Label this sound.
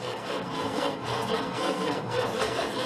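tractor engine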